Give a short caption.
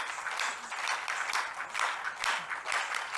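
Audience applauding.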